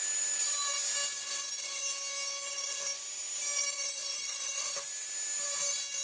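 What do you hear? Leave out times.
Power grinder running steadily with a high grinding hiss as it sharpens the edge of a steel garden hoe.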